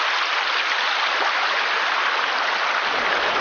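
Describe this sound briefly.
Steady rush of running water.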